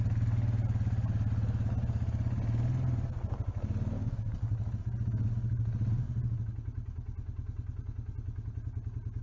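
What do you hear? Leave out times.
4x4 ATV quad engine running as it pulls a small wooden utility trailer, a steady low-pitched putter with a few clunks.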